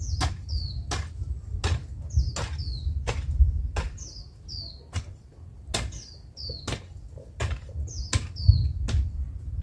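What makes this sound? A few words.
hoe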